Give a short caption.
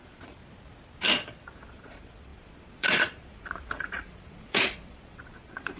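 Hard plastic bottle caps clacking as they are handled, picked up and set down on a plastic Lego baseplate. About six sharp clicks, the first two in a quick pair, with fainter small taps in between.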